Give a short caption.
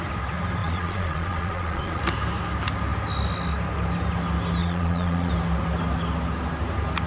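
Steady chorus of insects trilling without pause, over a low, steady hum of a distant engine, with a few faint clicks.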